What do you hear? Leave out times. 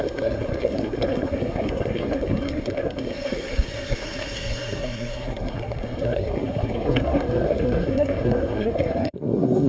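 Underwater sound of a scuba diver breathing through a regulator.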